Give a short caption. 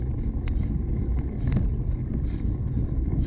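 Cyclocross bike being ridden on a race course: steady low rumble and wind buffeting on the microphone.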